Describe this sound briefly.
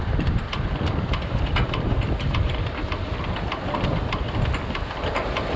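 Mesh roll tarp being rolled back over a truck's load of junk, a steady mechanical rumble with many small clicks and rattles as it winds up.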